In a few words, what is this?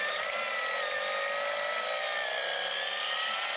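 model engine motor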